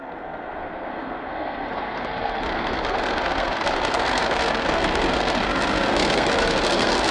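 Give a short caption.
Rocket engine noise from Starship SN9's three Raptor engines during liftoff and climb.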